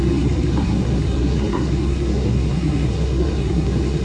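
Lxd2 narrow-gauge diesel locomotive's engine idling steadily close by, a constant low rumble.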